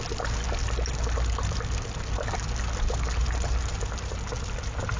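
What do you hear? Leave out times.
Water pouring and trickling into a garden pond, with many small drips over a steady low rumble.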